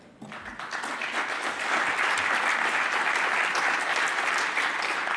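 Audience applauding, the clapping starting about half a second in and building to a steady level by about two seconds.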